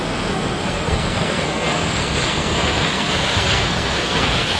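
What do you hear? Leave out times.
Lower Emerald Pool waterfall pouring off the sandstone cliff rim and splashing down, a steady rush of falling water running high with spring snowmelt.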